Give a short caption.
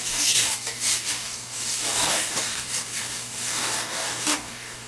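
Clothing rustling and body movement as a person stands up and pulls up a pair of boxer shorts.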